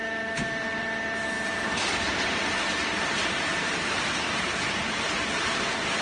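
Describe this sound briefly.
Fully automatic horizontal hydraulic baling press running.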